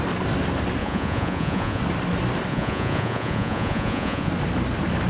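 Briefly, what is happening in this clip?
Motorboat under way at a steady speed: the engine's drone under water rushing past the hull, with wind buffeting the microphone.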